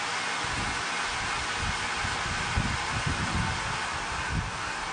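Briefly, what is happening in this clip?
Electric machinery in a vermicompost pelleting setup running steadily, an even whirring hiss with a faint high hum, while worm castings are fed into its hopper.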